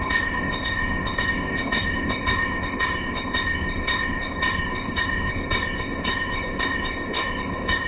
A freight train passing at road crossing point, recorded between the tracks (!).
track-crossing-bell, train